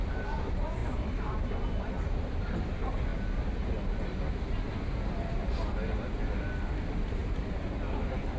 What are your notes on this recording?
Walking in the station, From the beginning of the platform, To go outside the station, Sony PCM D50+ Soundman OKM II